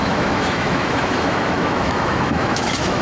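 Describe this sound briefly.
Steady street traffic noise.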